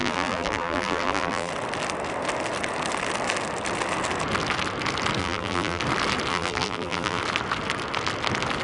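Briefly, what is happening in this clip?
Heavy hurricane surf breaking and rushing over rocks, mixed with wind and a dense crackle of rain and spray.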